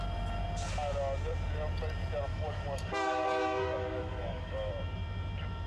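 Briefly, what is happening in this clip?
Freight cars rolling past a grade crossing, a steady low rumble under the continuous ringing of the crossing bell.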